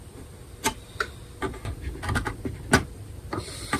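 Irregular small clicks and ticks of a blade being worked into the seam at the edge of a bowl-back mandolin's top, prying at the old, dry glue joint and binding. One sharper click comes about three seconds in.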